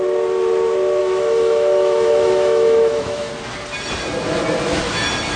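A chime steam whistle sounds a long chord of several tones, broken for an instant right at the start, and stops about three seconds in. After that there is a steady rushing noise.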